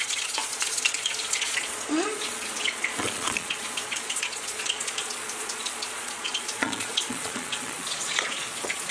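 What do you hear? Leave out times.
Hot oil and masala sizzling in a metal pan, with frequent clicks and scrapes of metal utensils against the pan.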